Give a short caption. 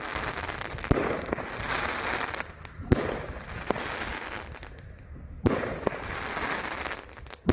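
A Titus firework battery (28 shots in 30 mm tubes) firing.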